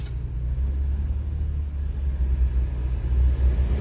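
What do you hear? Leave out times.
Car engine and road rumble heard from inside a moving car, steady and low.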